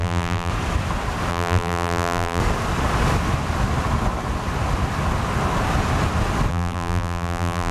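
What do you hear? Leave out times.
Wind buffeting the microphone.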